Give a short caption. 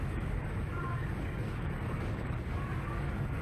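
Steady, loud wind buffeting the microphone on the open deck of a fast-moving tour speedboat, over the low rumble of the boat running at speed through the water.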